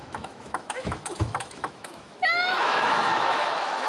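A table tennis rally: a quick run of sharp clicks as the celluloid ball strikes the rubber-faced bats and the table. About two and a half seconds in, the rally ends, and a sudden loud burst of crowd cheering, with a shout falling in pitch, marks the point won.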